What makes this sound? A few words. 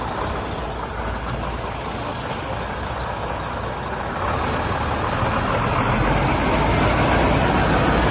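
truck engine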